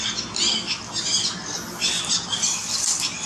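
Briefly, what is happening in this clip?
Short, high-pitched squeaking calls from macaques, repeated many times at irregular intervals, with dry leaves crackling underfoot.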